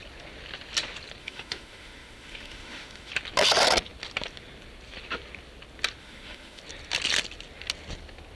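Footsteps through dry forest debris, with irregular cracks and crunches of snapping twigs and branches brushing past. A louder scraping rush comes about three and a half seconds in, and a smaller one near the end.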